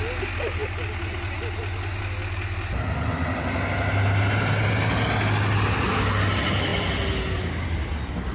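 GMC Sierra HD pickup truck engine running steadily, then pulling away towing a travel trailer. The engine and road noise swell for a few seconds in the middle and then fade.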